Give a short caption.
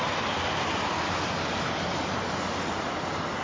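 Jet airliner's engines rushing during the landing rollout on a wet runway.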